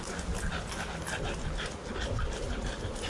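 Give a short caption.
A Staffordshire bull terrier panting as it trots on a leash, with short irregular breaths. Underneath is a steady low rumble of longboard wheels rolling on asphalt.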